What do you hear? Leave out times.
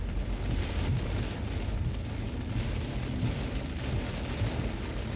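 Heavy rain drumming on a car's roof and windshield, heard from inside the cabin, over a steady low rumble.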